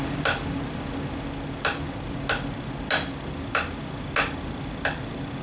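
A glass microscope slide tapped sharply on its edge seven times, about every half second after the first, to knock off excess Diff-Quik stain after staining a blood film.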